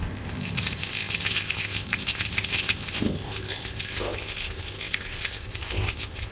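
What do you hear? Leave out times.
Water running from a wall tap and splashing over hands being washed.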